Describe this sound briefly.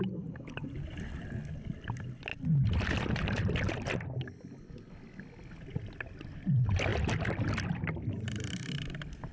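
Scuba diver breathing through a regulator underwater.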